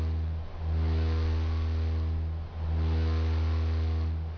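Water-filled subwoofer playing an 80 Hz test tone: a loud, steady low hum with a row of overtones above it. It dips briefly twice and stops just before the end.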